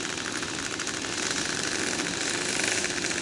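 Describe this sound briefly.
Four Zenoah 22cc two-stroke petrol engines of a large-scale radio-controlled Handley Page HP42 model running steadily through the take-off run and into flight.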